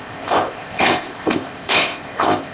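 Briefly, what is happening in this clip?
A slotted metal spatula scraping and clacking against a non-stick kadai in quick, irregular strokes as it stirs grated coconut and dried red chillies being lightly fried, with a faint sizzle between strokes.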